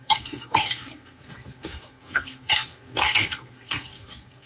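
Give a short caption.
Kitchen utensil clinking, knocking and scraping against dishes in irregular short strikes, as ingredients are spooned and stirred for a slow-cooker soup.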